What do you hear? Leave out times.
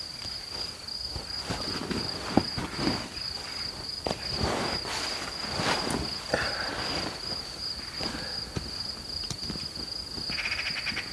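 Crickets chirping in a steady, unbroken high-pitched trill.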